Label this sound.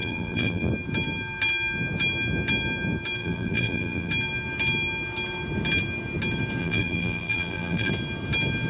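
crossing bell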